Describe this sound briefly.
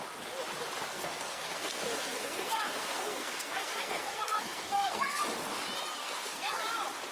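Steady splashing of children swimming in a pool, with children's high voices calling out over it now and then.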